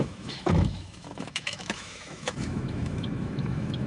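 A car door thumping shut, with smaller knocks and clicks around it, then a steady low hum.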